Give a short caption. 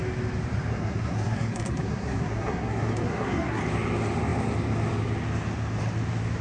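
A steady low rumble, with a border collie puppy's paws digging and scraping in sand over it.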